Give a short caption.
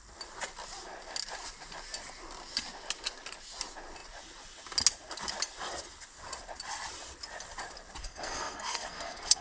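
Metal climbing gear, the carabiners and quickdraws racked on a harness, clinking and jangling irregularly as the climber moves.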